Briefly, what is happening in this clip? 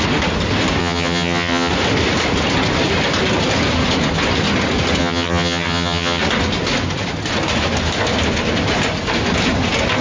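Rain and hail falling steadily, a dense pattering without a break, with a bird cooing now and then.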